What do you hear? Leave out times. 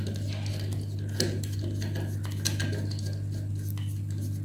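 A few faint metal clicks and taps as a hex nut is turned by hand onto the eye bolt of a gate valve's gland flange.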